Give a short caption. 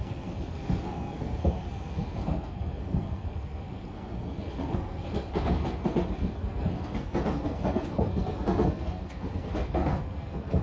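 Running noise heard inside a Tobu 60000 series electric commuter car at speed: a steady low rumble of wheels on rail, with a recurring clickety-clack as the wheels cross rail joints.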